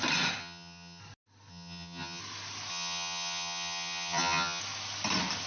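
Chicken pieces sizzling in oil in a pot, louder at first, with a brief break about a second in. Near the end a glass pot lid clinks twice against the rim as it is set on.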